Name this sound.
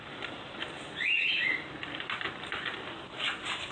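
bird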